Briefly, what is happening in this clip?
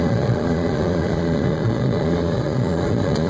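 Steady jet engine and rushing airflow noise inside an airliner cabin in flight, with an even low hum and a fainter steady tone above it.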